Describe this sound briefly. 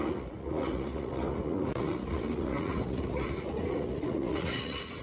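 ScotRail electric multiple unit rolling slowly into the platform, its wheels squealing with thin high tones and clicking over rail joints and points, loudest as the leading cars pass.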